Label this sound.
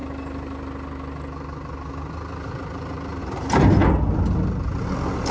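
loader engine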